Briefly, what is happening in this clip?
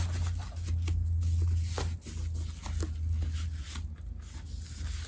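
Clear plastic protective film and foam wrap rustling and crinkling as tape is peeled off and the wrapping is worked loose from a quilted leather shoulder bag, with scattered soft crackles.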